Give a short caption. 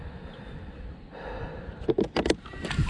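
A lure cast from an aluminium boat with a baitcasting rod: a brief rush of line paying out.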